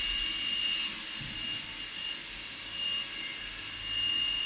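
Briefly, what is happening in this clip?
Machine-shop background of running CNC machinery: a steady high-pitched whine over a low hum.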